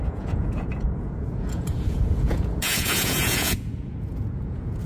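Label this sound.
spray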